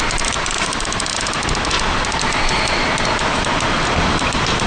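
Thin plastic wrapping being peeled off a pen's packaging tube: a run of small, irregular crackles and clicks over a steady low rumble.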